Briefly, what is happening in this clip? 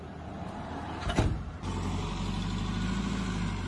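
Toyota cash-transport van's engine running steadily.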